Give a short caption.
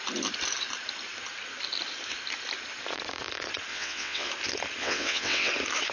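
Shallow stream water trickling and sloshing, overlaid with clicks and rubbing as hands and cloth brush the phone's microphone.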